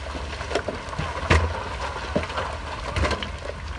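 A heavy earthmoving machine's diesel engine rumbles steadily, with a series of sharp knocks and clanks. The loudest knock comes about one and a half seconds in and another just after three seconds.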